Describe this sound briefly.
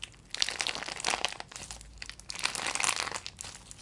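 Clear slime packed with small heart-shaped charms being squeezed and kneaded by hand, giving a dense run of small clicks with each squeeze.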